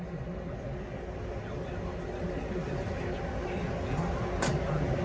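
Motorized target carrier running along its overhead track at an indoor range, a steady mechanical rumble that grows louder as it brings the paper target in toward the booth. A single sharp click about four and a half seconds in.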